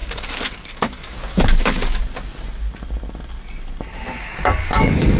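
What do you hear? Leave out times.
Stainless steel cup and spoon clinking, with water poured into the cup and scattered knocks of metal on a wooden table.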